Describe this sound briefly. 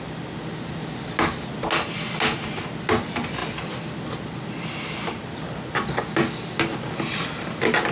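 Irregular sharp plastic clicks and clacks as a laptop keyboard's release clips along its top edge are pushed in and the keyboard is pried at with a plastic pry tool, the keys clacking under the fingers, with faint scraping between the clicks.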